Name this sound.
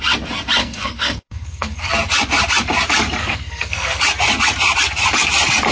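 hand tool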